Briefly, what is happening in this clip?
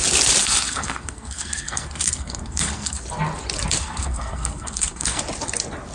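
Leaves being picked by hand from a snow-covered shrub.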